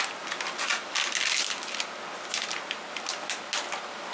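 Paper mold liner crinkling and rustling as it is peeled off a loaf of cold-process soap, with irregular light clicks and taps and a sharper knock near the end.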